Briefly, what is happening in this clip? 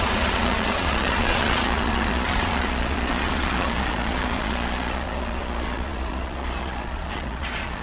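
Mercedes-Benz semi-truck's diesel engine running as the truck rolls slowly past at close range.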